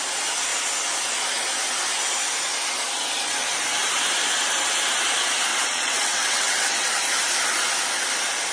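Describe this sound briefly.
Dyson Supersonic hair dryer running steadily, an even rush of blown air. The level rises and falls a little as the dryer is moved over the hair.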